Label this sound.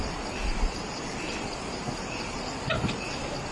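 outdoor ambience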